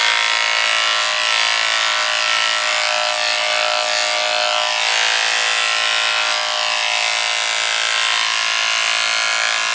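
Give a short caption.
Corded electric pet clippers running with a steady motor hum as they shave a small dog's coat.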